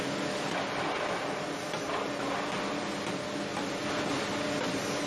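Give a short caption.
SystemTM Opti-Joint V-8 finger-jointing machine running: a steady machine hum with irregular sharp clacks and knocks from its mechanisms as boards feed through.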